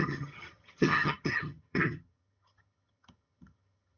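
A man coughing hard about four times in quick succession over the first two seconds, followed by a few faint clicks.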